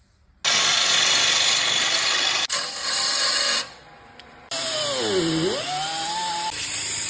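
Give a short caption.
Woodturning.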